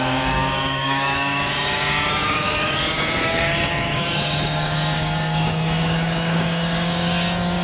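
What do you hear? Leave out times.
Go-ped scooter's small two-stroke engine revving hard under way.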